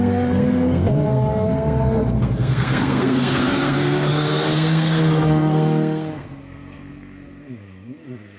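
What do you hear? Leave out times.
Rally cars driven flat out on special stages: engines revving hard, pitch climbing and dropping again and again through gear changes and lifts off the throttle.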